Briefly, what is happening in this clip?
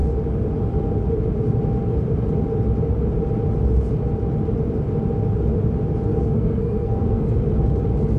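Steady running noise inside a Pendolino train travelling at speed: a low rumble of wheels on the rails with a constant hum and a thin steady tone over it.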